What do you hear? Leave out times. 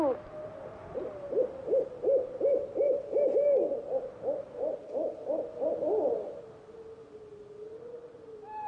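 Owls hooting: bursts of quick hoots.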